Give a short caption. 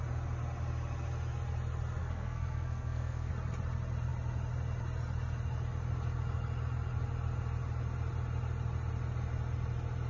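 Steady low drone inside the cabin of a 1991 car with its engine running and the air conditioning on.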